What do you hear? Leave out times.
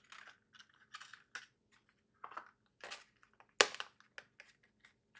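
Hard clear plastic clamshell packaging being handled and pried open to free an M.2 SSD: scattered crinkles and clicks.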